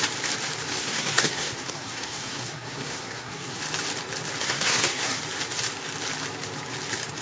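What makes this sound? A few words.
simmering pot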